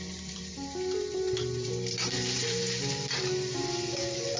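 Sliced ginger and shallots sizzling in hot oil in a wok. A spatula scrapes and taps against the pan several times.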